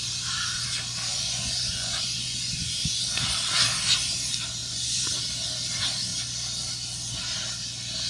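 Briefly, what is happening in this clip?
A steady low machine hum under a loud hiss that swells and fades.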